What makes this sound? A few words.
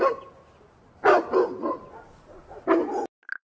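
bear, dog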